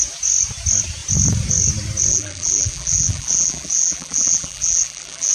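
An insect chirping steadily in the background, short high-pitched chirps about twice a second, over low, uneven rumbling and scraping noises that are loudest about one and a half seconds in.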